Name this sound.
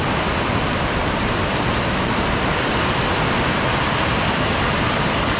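stream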